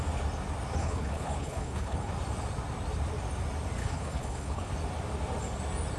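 Moving passenger train heard on board: a steady low rumble of the coach running slowly on the rails.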